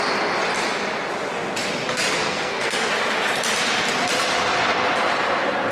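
Ball hockey play: plastic sticks clacking on the ball and the concrete floor and the ball knocking off the boards, a scatter of sharp, irregular clicks and knocks, over a steady din of voices in a reverberant hall.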